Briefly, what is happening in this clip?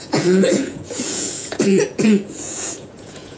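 Children laughing hard in fits: two short bursts.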